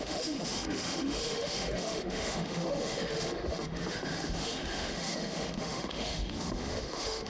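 Rubbing and scraping handling noise from a big-game fishing rod and reel being worked while fighting a fish, with the reel winding, over a steady low rumble.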